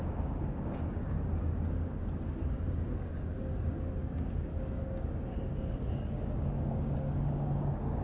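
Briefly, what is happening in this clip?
Steady road traffic at a city intersection: cars and a bus running and passing as a continuous low rumble.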